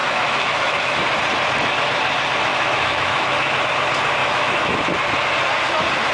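Coach bus diesel engine idling steadily amid continuous city traffic noise.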